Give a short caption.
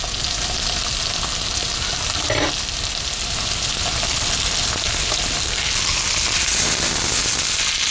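Angus beef steaks sizzling steadily in a hot cast iron grill pan.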